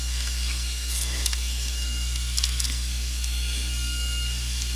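A few computer keyboard keystrokes, in two small groups about a second in and near the three-second mark, over a steady low electrical hum and faint hiss.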